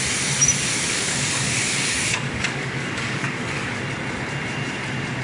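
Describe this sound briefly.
Pocket tissue production line machinery running steadily, a continuous mechanical clatter and hum.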